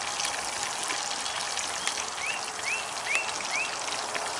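Breaded catfish chunks sizzling and crackling in hot oil in a cast-iron skillet. A bird gives four short rising notes a little past halfway.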